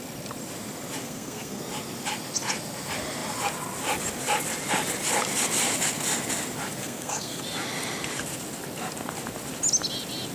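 A dog moving about, with a run of quick clicks and rustles through the middle and a few short, high, falling chirps near the end.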